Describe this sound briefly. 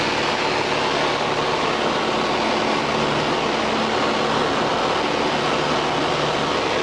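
Small high-wing airplane's engine and propeller droning steadily, heard from inside the cabin.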